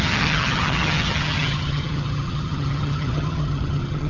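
A Suzuki Vitara 4x4's engine running steadily at low revs as it drives through mud close by. A hiss over the first two seconds fades away.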